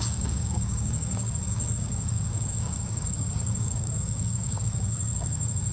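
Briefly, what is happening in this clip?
Insects shrilling in a steady, unbroken high-pitched drone over a low steady rumble.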